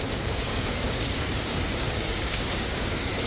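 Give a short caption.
Steady rain, with faint scattered drop ticks.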